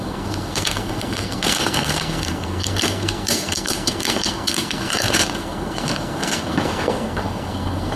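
Clear plastic transfer film being peeled off freshly applied emblem letters on a car's tailgate, crackling and crinkling in an irregular run of sharp clicks, most dense in the middle of the stretch.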